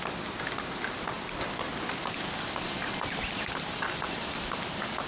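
Footsteps of a person walking on paved asphalt: a quick, irregular run of sharp clicking steps over a steady background hiss.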